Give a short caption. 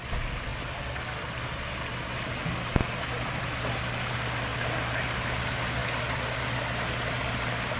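Water splashing and trickling steadily from a landscaped garden water feature, spilling over rocks and out of bubbling urns and basins.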